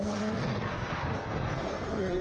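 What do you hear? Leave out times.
Enduro motorcycle engine running hard as the bike is ridden around the track, its pitch rising and falling as the throttle is worked.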